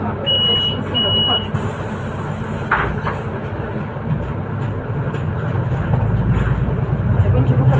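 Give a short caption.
Cabin noise of a Solaris Urbino 8.9 city bus driving along a street.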